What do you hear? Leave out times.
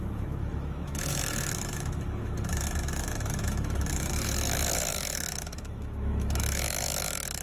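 Gold lever-drag big-game fishing reel being cranked hard against a hooked bigeye tuna.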